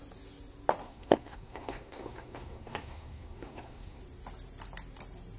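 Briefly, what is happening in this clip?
Flat spatula scraping and tapping against a nonstick pan while stirring a thick, crumbly semolina and coconut mixture: a run of irregular light clicks and scrapes.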